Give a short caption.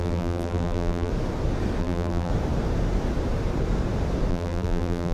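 Steady rumbling noise, heaviest in the low end and unbroken, with no voice over it.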